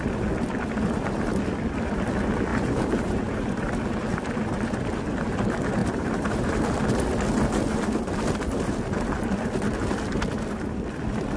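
E-bike tyres rolling over a loose gravel track with a steady rumble and many small crunches and pops of stones, mixed with wind buffeting the microphone.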